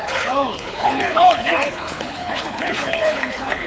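Several voices of spectators and players calling out and talking over one another, with one louder call about a second in.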